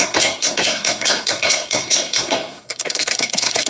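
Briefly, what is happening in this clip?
Knocks and clicks as the mini mill's gearbox housing and a wood block are handled and set up under a press ram.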